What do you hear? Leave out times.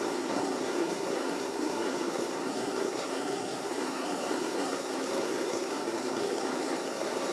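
Vehicle engine and road noise while cruising, a steady drone whose pitch drifts slightly.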